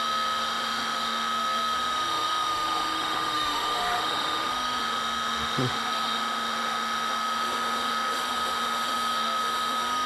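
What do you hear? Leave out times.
EMAX 2204 brushless outrunner motor spinning steadily at low throttle with a steady whine, while a blade is held against its spinning bell to shave off aluminum and balance a bell knocked out of balance by crashes.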